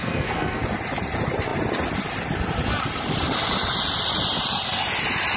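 Wind rushing over the microphone of a camera carried on a moving bicycle, a steady hiss-and-rumble that grows louder a little past halfway.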